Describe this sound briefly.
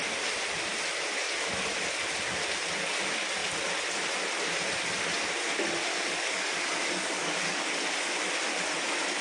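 Heavy rain pouring down as a loud, steady, even hiss.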